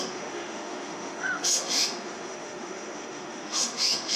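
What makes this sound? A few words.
chirping animal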